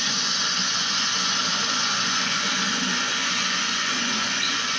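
Pressure washer jet spraying water onto the aluminium fins of a window-type air conditioner's coil, a steady hiss as the dirt is washed out.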